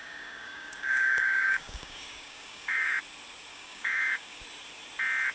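Emergency Alert System SAME data bursts for a Required Weekly Test, played through a television's speaker. First comes one longer burst, then three short identical bursts about a second apart. The three short bursts match the length of the end-of-message signal.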